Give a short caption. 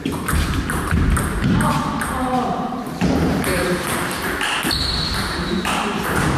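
Table tennis ball clicking off bats and the table over and over through rallies, in a hall with some echo. Voices can be heard in the background.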